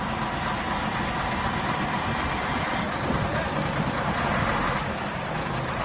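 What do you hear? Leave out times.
Wheel loader's diesel engine running steadily as its bucket works against the crashed tractor-trailer's trailer.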